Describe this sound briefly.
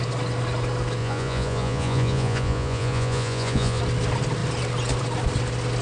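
Tissue rubbing and scrubbing across the bare glass of an LCD panel, cleaning it after the polarizer film has come off.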